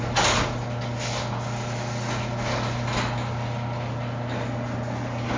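Ceiling-mounted garage door opener running as the sectional garage door rolls down and closes, a steady hum with a sharp click about half a second in.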